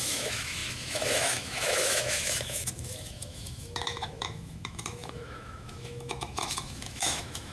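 A shop towel rubbing and wiping over a plastic oil filter housing and cartridge, then faint clicks and taps as the plastic housing is handled, with one sharper click near the end.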